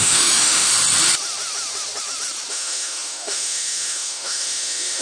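AEG electric drill running as a makeshift lathe, spinning a decompression valve chucked by its stem while steel wool is held against the valve head to polish it. It starts loud with a high whine, drops quieter about a second in with a wavering whine, and grows louder again near the end.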